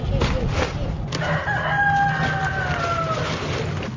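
A rooster crowing once, about one and a half seconds in: one long held call lasting about two seconds that dips slightly in pitch at its end.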